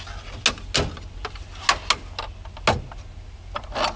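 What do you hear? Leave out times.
Snap-on wrenches clinking and knocking against each other as they are picked through and set down: irregular sharp metallic clanks.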